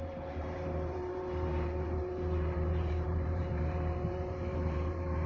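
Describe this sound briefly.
Marine diesel engines running: a steady low rumble that swells and eases a little, with several steady humming tones on top.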